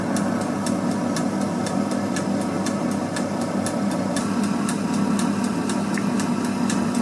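Mechanical dial timer of a Silvercrest SGBR 1500 D4 mini oven ticking evenly, several ticks a second, while it counts down. Under it the convection fan runs with a quiet, steady hum.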